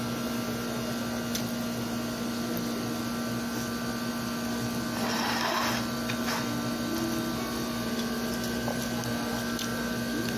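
Steady electrical hum in the room, with a few faint clicks. A little over halfway through there is a short burst of eating noise as a bite is taken from chopsticks.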